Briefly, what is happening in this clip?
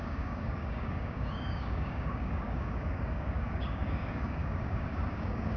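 Diesel locomotive and its train approaching slowly, the engine noise growing steadily louder as it nears.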